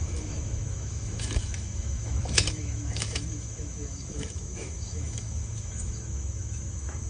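Insects chirring steadily in one high, unbroken band, over a low rumble, with a few sharp clicks; the loudest click comes about two and a half seconds in.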